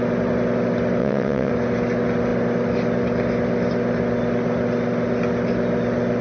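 Steady mechanical hum, a constant drone made of several low steady tones, with no change in level.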